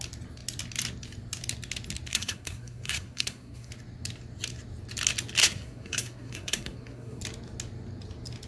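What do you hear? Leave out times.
Small, faint clicks and taps of plastic toy joints and parts as a Transformers Generations Skullgrin action figure's legs are bent and posed by hand. The clicks come irregularly, thicker in the first part and thinning out later.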